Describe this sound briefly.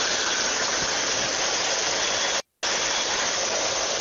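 Steady hiss of line noise from a newly joined guest's audio feed on a split-screen live video call.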